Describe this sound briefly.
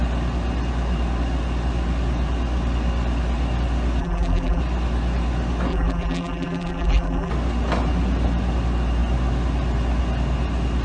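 Delivery truck idling, a steady engine hum with a strong low drone.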